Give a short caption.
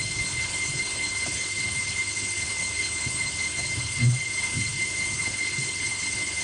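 A washing machine's rubber door seal being pressed back over the metal rim of the door opening by hand: soft rubbing and knocks.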